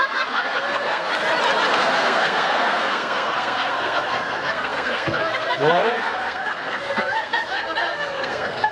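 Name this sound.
audience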